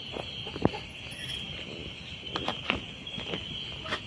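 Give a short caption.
Crickets trilling steadily.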